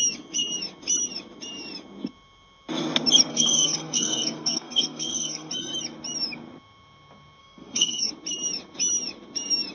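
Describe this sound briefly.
Rodent squeaking.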